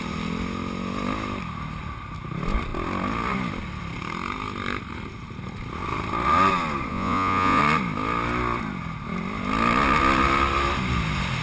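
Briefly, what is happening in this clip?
Honda CRF250R four-stroke single-cylinder motocross engine, recorded close up from a camera on the bike. It revs up and drops back again and again as the throttle is opened and closed while riding the track.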